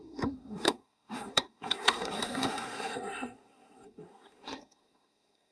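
Video cassette recorder's tape transport as a rewind ends: the steady whir breaks off into a run of sharp mechanical clicks and clunks, whirs again for about a second and a half, gives a few softer clicks and stops about four and a half seconds in.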